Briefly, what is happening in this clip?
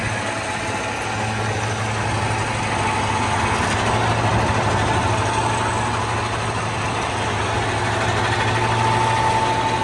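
A vehicle engine idling steadily, with a faint steady whine over it, while a car is unloaded from a car-transporter bed.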